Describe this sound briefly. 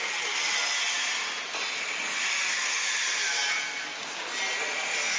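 Horizontal flow-wrap packing machines running.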